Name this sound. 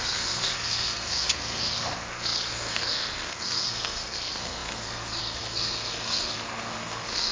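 birds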